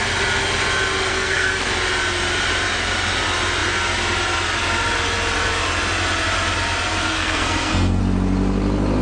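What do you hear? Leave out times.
Toyota 4A-GE twin-cam four-cylinder with individual throttle bodies and short velocity stacks making a full-throttle dyno pull.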